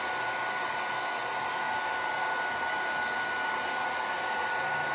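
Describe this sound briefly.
Hair dryer running continuously: an even rush of blown air with a steady high whine from the motor running through it.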